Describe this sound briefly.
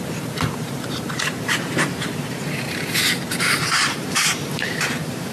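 Paper book handled close to a lectern microphone, its pages turned and rustling softly.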